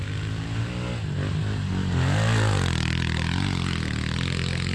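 Small 110 cc dirt bike engine revving hard under load, its pitch rising to a peak just past halfway and then dropping back.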